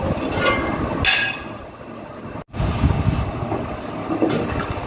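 Ceramic plates and dishes clinking on a table as they are set down: two sharp, ringing clinks in the first second and a half. After a brief break, a quieter clatter of glasses and dishes being handled.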